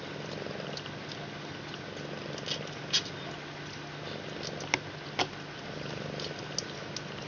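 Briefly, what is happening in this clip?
Sphynx mother cat purring steadily as her kittens nurse.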